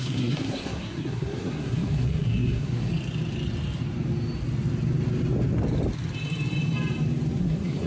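Busy street traffic: motorcycle and car engines running close by, swelling as a vehicle passes about five and a half seconds in.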